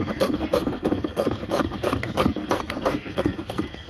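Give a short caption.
Knife chopping onion finely on a board.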